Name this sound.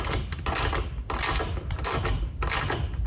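ratchet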